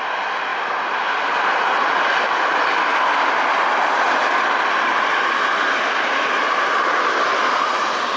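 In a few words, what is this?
jet airliner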